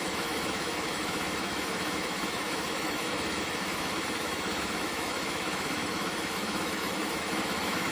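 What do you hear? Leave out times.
Electric hand mixer running steadily, its twin wire beaters whisking a runny egg mixture into a foam in a bowl.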